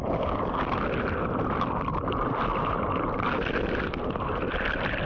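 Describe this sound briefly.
Colorado River whitewater rushing and splashing around a kayak in a rapid, with wind buffeting the action camera's microphone.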